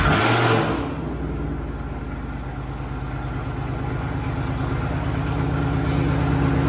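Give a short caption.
Chevrolet Camaro's engine cold-starting at about 40 °F.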